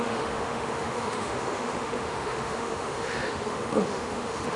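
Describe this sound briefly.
Honey bees buzzing over an open hive: a steady, even hum of many bees.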